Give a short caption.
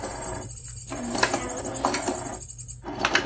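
Pop n Play cat toy's motor running inside its plastic dome, a high whine with some clicking, in three runs separated by short pauses as it moves the feather wand between the holes.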